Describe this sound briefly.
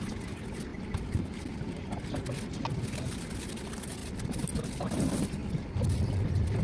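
A low, steady rumble in the background, with scattered light clicks and rustles as small fuel-filter parts and tissue paper are handled.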